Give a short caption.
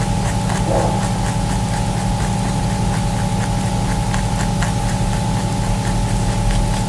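A rabbit chewing.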